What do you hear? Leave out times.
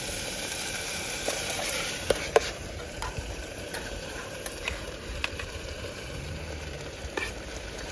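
Masala gravy sizzling in a pan as paneer is stirred in, with a few sharp clicks of the spoon against the pan scattered through.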